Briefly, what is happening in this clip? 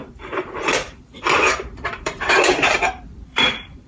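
Aluminium moka pot being handled and twisted apart: metal parts clinking and scraping against each other.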